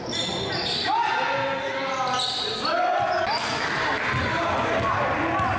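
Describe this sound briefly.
Live sound of a basketball game in a gym: a basketball bouncing on the hardwood court as it is dribbled, with players' voices calling out, all echoing in the large hall.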